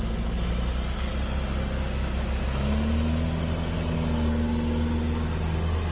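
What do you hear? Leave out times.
All-terrain vehicle engines running.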